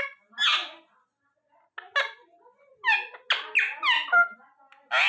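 Rose-ringed (Indian ringneck) parakeets calling: a few short squawks, then a quick run of about five rising-and-falling calls from about two and a half seconds in, and a louder harsh squawk near the end.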